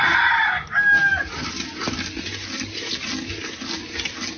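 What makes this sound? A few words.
stirring pan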